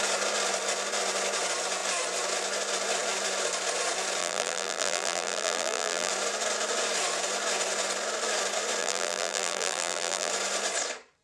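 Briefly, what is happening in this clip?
Wilfa CG-110S electric coffee grinder grinding coffee beans.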